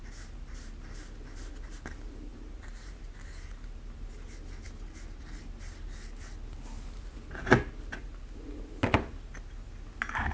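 Fine paintbrush stroking paint onto a 3D-printed plastic badge: faint, repeated scratchy strokes. Past the middle come three louder, sharp knocks.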